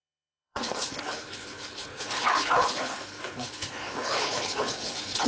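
Several Pekingese dogs whining and barking as they beg for food, after about a second of silence; the loudest calls come a little under two and a half seconds in.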